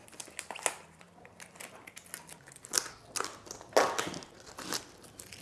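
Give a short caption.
Red adhesive sealing tape being peeled and torn off a plastic takeaway food container, with the plastic lid crinkling; several separate rips and crackles.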